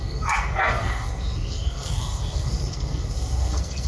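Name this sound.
rooster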